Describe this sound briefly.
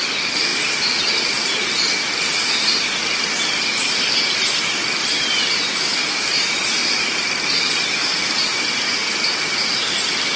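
Steady high insect drone from the surrounding vegetation, held at two pitches, with short high chirps scattered throughout.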